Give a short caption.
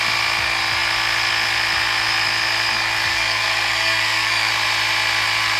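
A Carsun cordless tyre inflator runs steadily, pumping up a bicycle tyre, with a constant motor-driven drone that holds the same level throughout.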